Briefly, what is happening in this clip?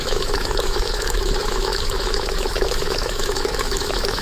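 Water trickling steadily from a small pipe into a terracotta bowl and spilling over its lip into a shallow pond.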